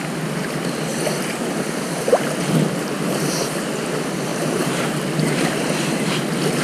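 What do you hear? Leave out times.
Steady rush of river water.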